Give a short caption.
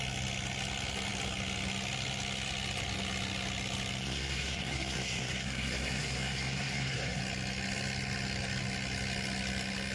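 Antique farm tractor engine running steadily at an unchanging pitch.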